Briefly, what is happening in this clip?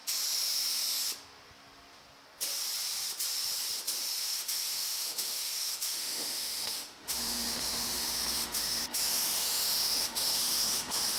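Gravity-feed paint spray gun spraying primer.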